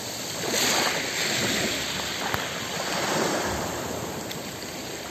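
Small sea waves breaking and washing up a pebble beach. The surf swells about half a second in, then slowly fades as the water draws back.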